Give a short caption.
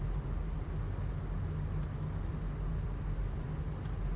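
Steady cockpit noise of an Airbus A319 descending with its engines at idle thrust: an even rush of air with a heavy low rumble and a couple of faint clicks.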